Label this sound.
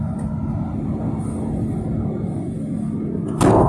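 van door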